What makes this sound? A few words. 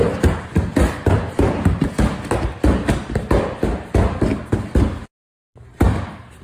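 punching pads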